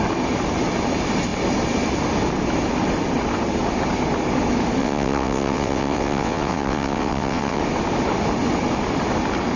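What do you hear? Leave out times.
Passenger train running on the rails, heard from an open coach door: a steady rumble of wheels and rushing air.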